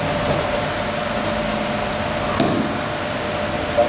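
Steady hiss of room noise with a faint steady hum, broken by a single short thump on the mat a little past halfway as the partner is thrown and goes down.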